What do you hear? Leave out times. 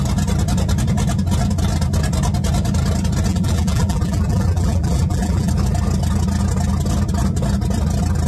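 Blueprint 383 stroker small-block Chevy V8 crate engine running steadily on its first start after installation, an even, unchanging run with no revving up or down.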